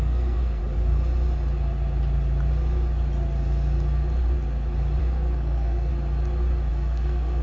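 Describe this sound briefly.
An engine running steadily at a constant speed, a low, even hum that does not rise or fall.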